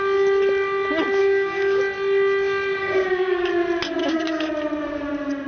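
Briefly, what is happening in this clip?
Civil-defence air-raid siren sounding the all-clear.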